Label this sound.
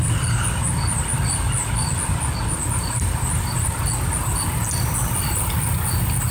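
insect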